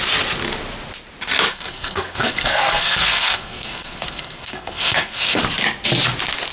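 Scissors snipping through a cardboard wrapping, with the cardboard and paper scraping and rustling as they are handled and folded open. A longer, louder rustle comes about two and a half seconds in.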